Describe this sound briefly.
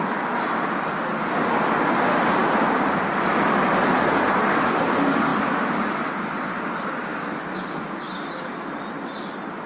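Outdoor street ambience.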